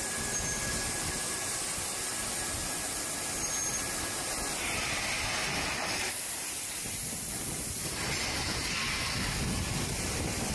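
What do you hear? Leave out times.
Thermoforming machine running through its forming cycle: a steady hiss of air.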